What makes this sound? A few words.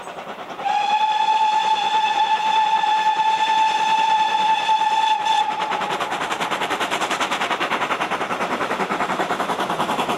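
steam train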